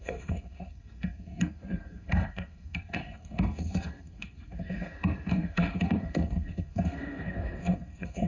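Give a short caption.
Irregular light clicks and taps of small metal parts being handled and fitted at the centre of a Rotax 377 rewind starter's plastic pulley.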